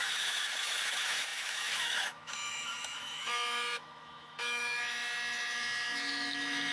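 Saeco Odea Giro Plus II super-automatic espresso machine running a brew cycle: a harsh whirring noise for about two seconds, typical of its built-in grinder, then the pump's steady buzzing hum. The hum runs for about a second and a half, stops briefly, then runs again for about two and a half seconds as the shot pours.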